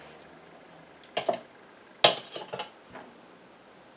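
Small glass jar being handled at a kitchen scale: a few light clinks and taps. A double click comes about one and a half seconds in, the sharpest one a little past two seconds, and a few fainter taps follow.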